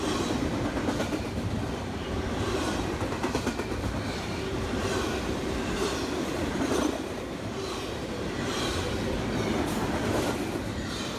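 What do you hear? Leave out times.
A train rolling through at steady speed.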